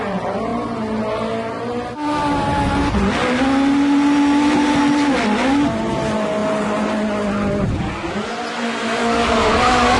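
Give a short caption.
Rally car's engine revving hard and rising and falling in pitch as it drifts and spins donuts, with loud tyre squeal.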